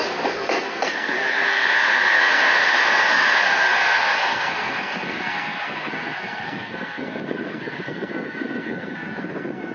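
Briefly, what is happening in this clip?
A Virgin Super Voyager (Class 221) diesel-electric train passing close at moderate speed.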